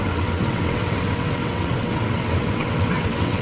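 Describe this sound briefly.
Sliced chicken breast and onions sizzling in oil in a frying pan, a steady hiss.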